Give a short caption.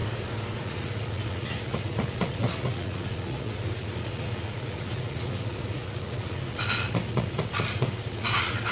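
Steady low machine hum, with short runs of quick soft knocks from a sashimi knife slicing a cutlassfish fillet against a plastic cutting board.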